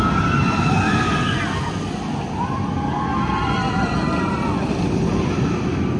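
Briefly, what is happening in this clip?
Sik steel roller coaster train running down its drop and round the track with a steady rumble of wheels on the rails, over it riders screaming in wavering bursts.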